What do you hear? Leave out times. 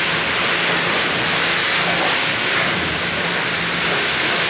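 Steady rushing hiss of a pressure washer spraying water in a car wash bay, with a low steady hum underneath.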